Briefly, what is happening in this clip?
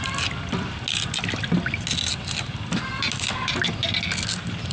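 Water sloshing and splashing in a steel basin as hands wash a bunch of green bananas and leafy greens, in irregular splashes.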